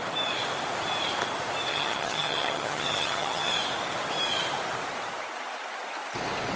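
A small bird repeating a short, sharply falling chirp roughly every two-thirds of a second over the steady rush of a river; the chirps stop about four and a half seconds in.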